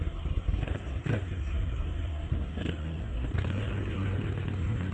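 Harley-Davidson Sportster XL1200's air-cooled V-twin running as the bike rolls slowly. The throttle is blipped unevenly over the first few seconds, then the engine settles into a steady run.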